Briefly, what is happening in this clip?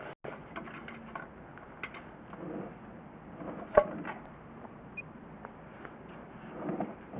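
Scattered clicks and ticks from a drain inspection camera's push cable and reel as the camera is drawn back through the pipe.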